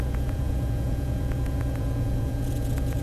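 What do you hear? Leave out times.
Beechcraft Bonanza F33's six-cylinder piston engine and propeller idling as a steady low drone during a taxi, heard from inside the cabin.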